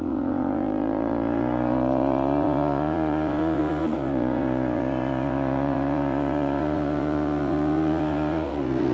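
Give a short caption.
Motorcycle engine running at low revs.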